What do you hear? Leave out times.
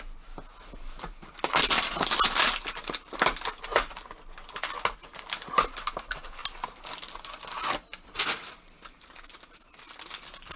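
Trading card packs being torn open: three longer ripping, crinkling stretches of wrapper, with short clicks and rustles of cards being handled in between.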